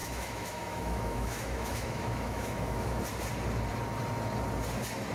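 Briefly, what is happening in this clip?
Rotary log debarking machine running: electric motors and gearboxes give a steady whine.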